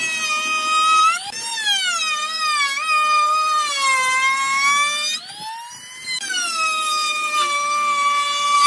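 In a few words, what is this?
router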